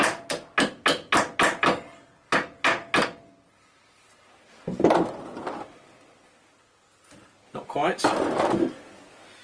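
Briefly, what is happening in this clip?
A hammer tapping the motor's pivot pin home into the head of a Meddings pillar drill.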